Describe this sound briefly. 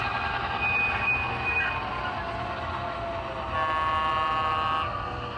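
HO-scale model diesel locomotives' sound decoders playing engine sound through small speakers.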